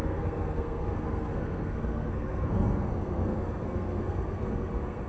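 Cabin noise inside a Nissan GT-R on track at around 80 km/h: a steady low drone from the twin-turbo V6 engine and road rumble, swelling slightly about three seconds in.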